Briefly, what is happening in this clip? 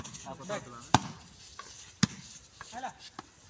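A volleyball being struck by players' bare hands during a rally.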